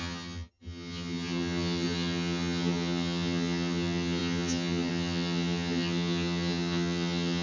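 Steady low hum under an even hiss, as on an old camcorder tape, with a few faint high ticks; the sound cuts out briefly about a second in.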